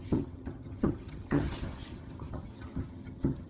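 A series of irregular knocks as two electrostatic loudspeaker stator panels are bumped together by hand against their stops, with a brief scrape near the middle.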